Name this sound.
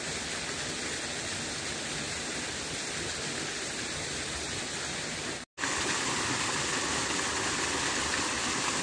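noise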